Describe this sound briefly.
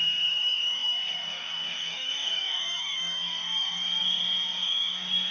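Electric centrifugal blower serving as a homemade jet engine's supercharger, running on its own with no combustion. Its whine climbs steadily in pitch as its speed controller is turned up, holds level.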